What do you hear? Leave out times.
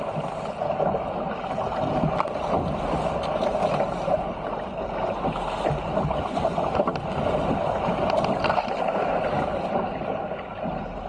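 Sea water rushing and splashing along the hull of a Stealth 475 fishing ski paddled fast downwind through chop, with paddle strokes slapping the water.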